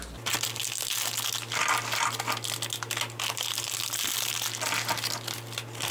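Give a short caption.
Foil Oreo cookie packets crinkling and crackling as they are handled and torn open by hand.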